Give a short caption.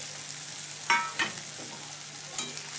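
Chopped onion, garlic, ginger and green chillies sizzling in hot mustard oil in a metal kadai.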